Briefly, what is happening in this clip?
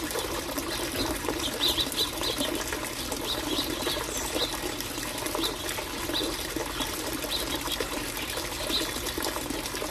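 Finches giving short, scattered chirps over a steady background hiss.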